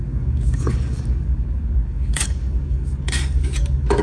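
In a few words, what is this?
sheet metal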